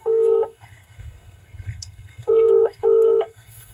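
Ringback tone of a phone call heard through a phone's speaker: a low steady tone in double pulses, one pair at the start and another about two and a half seconds in. It is the line ringing while the call waits to be answered.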